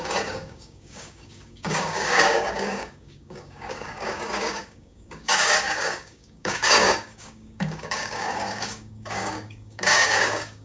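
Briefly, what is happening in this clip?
Flat metal scraper scraping and rubbing over a resin-coated tabletop in many irregular strokes, mostly short.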